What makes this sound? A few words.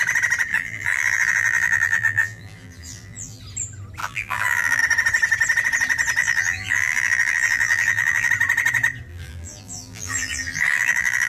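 laughingthrush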